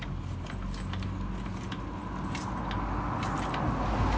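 Hydraulic trolley jack being pumped by its long steel handle, with scattered light metallic clicks and clinks from the handle and pump. A rushing noise builds and grows louder over the last second or so.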